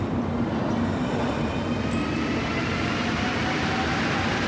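Azur (MPM-10) rubber-tyred metro train accelerating: its electric traction motors give a whine that starts about halfway through and rises steadily in pitch, over a steady low rumble.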